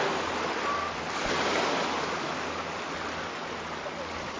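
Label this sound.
lake waves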